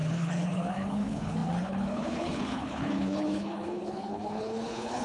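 Supercar engines accelerating away, with a Lamborghini Aventador Roadster's V12 among them. The engine note rises steadily and drops back a couple of times at upshifts.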